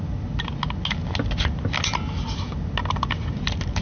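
Irregular small clicks and scrapes of a metal blade worked along the seam of a screwless plastic power bank case, prying the shell apart; the case is tough to open.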